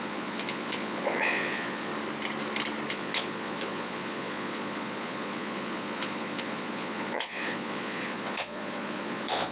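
Locking pliers (Mole grips) clamped on a silver-soldered steel strip in a bench vise, clicking and clinking on the metal as they are levered, over a steady low hum. Near the end comes a louder metallic clatter as the test piece slips out of the vise jaws.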